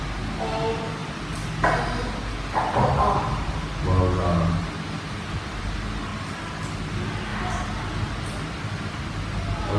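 A boy's voice saying letters one at a time with pauses between, spelling out the word "shampoo", over a steady low room hum.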